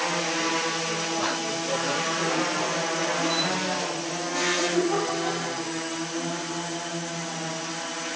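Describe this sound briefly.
Quadcopter photo drone in flight, its propellers and motors giving a steady multi-tone buzz.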